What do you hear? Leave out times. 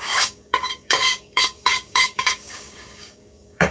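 Utensil scraping thick lemon filling out of a metal saucepan, with irregular scrapes and clinks against the pan.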